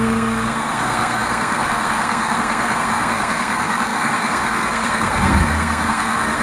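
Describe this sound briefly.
Diesel engine and hydraulic system of a DAF rear-loading refuse truck running steadily through a compaction cycle and the tailgate lift for ejecting.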